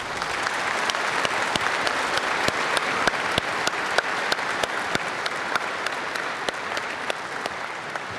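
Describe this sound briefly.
Large audience applauding.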